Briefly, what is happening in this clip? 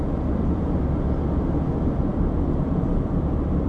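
Car driving at highway speed, heard from inside the cabin: a steady low rumble of road and engine noise.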